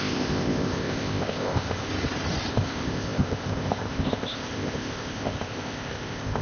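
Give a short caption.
Wind rushing over the microphone of a moving four-wheeled scooter, over the steady hum of its engine and tyres on the road.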